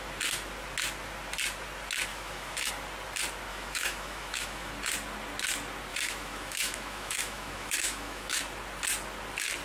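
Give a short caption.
A seasoning shaker being shaken over salmon steaks.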